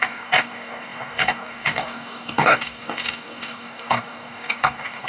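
Irregular light clicks and taps of small metal parts being handled, as a small screw is tried in the CD player's metal chassis by hand, over a faint steady hum.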